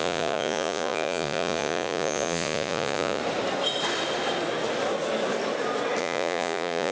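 Steady, echoing din of a sports hall during an indoor futsal game: a dense wash of players' and spectators' voices, with short high squeaks of shoes on the court floor scattered through it.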